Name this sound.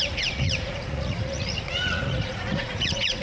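birds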